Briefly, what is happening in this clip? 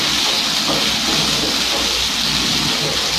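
Sliced shallots and bird's eye chilies frying in hot oil in a pan: a steady, even sizzle.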